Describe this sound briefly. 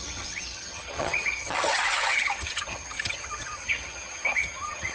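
Forest ambience.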